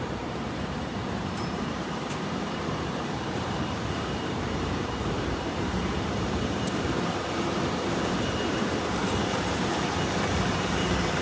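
Steady city street traffic noise, with a bus's engine running close by, growing a little louder in the second half.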